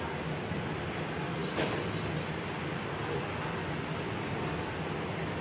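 Steady background hum and rushing noise, like a running machine, with a single short click about two seconds in.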